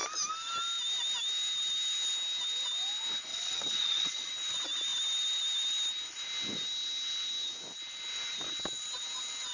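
Angle grinder with a carving disc running at speed, a steady high whine over a hiss, as it carves out the bowl of an ash spoon; the pitch wavers a little as the disc bites.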